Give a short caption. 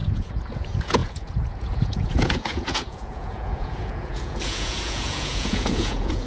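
Garden hose spraying water into a plastic tub.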